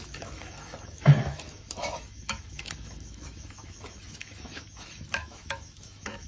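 Ladle working in a metal cooking pot set over a wood fire: scattered light clicks and ticks, with one louder knock about a second in.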